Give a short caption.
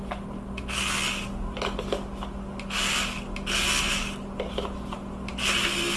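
Electric toothbrush scrubbing coloured cocoa butter into the cavities of a plastic chocolate mold, in three bursts of bristle scrubbing over a steady low hum.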